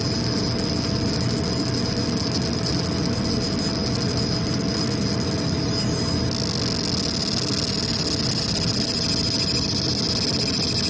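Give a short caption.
Laser engraving machine running as it burns a design into a cork phone case: a steady machine hum with a high whine.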